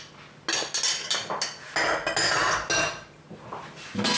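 A spoon knocking and scraping against a glass mixing bowl as curry powder is tipped in: several short clinks, then a louder clatter near the end.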